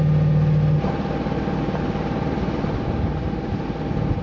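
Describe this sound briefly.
Wind on the microphone and water rushing along the hull of a sailboat under way, over a steady low hum.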